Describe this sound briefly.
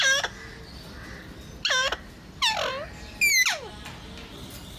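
Caged pair of Alexandrine parakeets calling.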